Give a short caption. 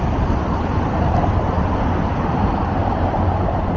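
Street traffic.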